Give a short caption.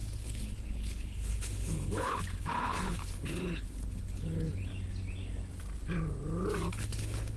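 Airedale terrier puppies growling as they play-fight.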